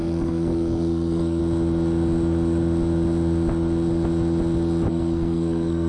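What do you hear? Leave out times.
Outboard motor driving an inflatable boat along at a steady cruising speed: an even hum whose pitch does not change.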